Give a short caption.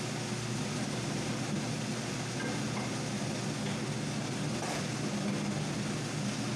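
Electric food slicer (cutter) running steadily with a low motor hum as it shreds tangerine peel into strips.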